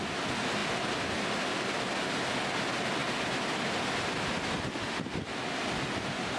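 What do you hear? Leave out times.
Steady rushing of big-water river rapids around a standing wave, with wind buffeting the microphone.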